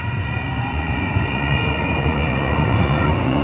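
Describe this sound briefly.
Sacramento RT light rail train approaching and passing through a grade crossing.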